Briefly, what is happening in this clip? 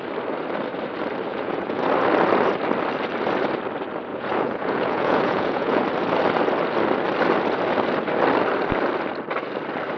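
Scott E-Genius e-mountain bike descending a rough dirt trail: tyres rumbling and crunching over dirt and loose debris, with the bike rattling and knocking over bumps, heard from a camera mounted on the front fork.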